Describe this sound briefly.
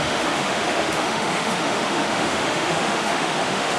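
Steady rushing of a small, shallow stream running over stones.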